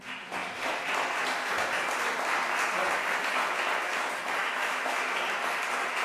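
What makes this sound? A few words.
applause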